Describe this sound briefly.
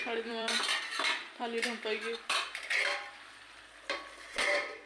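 Metal spatula stirring flat beans frying in an aluminium kadai: repeated scrapes and clinks against the pan over a sizzle, some strokes squealing on the metal.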